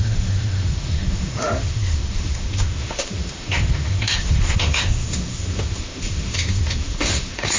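Short metallic clinks and clanks of the hoist chain and engine hardware as a Chevy small-block hanging from an engine hoist is lowered and guided by hand, coming in a quick irregular series from about two and a half seconds in, with a sharp clank at the end, over a low steady rumble.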